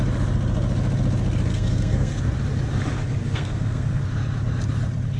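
A small boat's motor running steadily, a low even hum that eases slightly near the end.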